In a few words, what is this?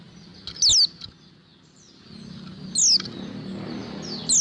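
white-eye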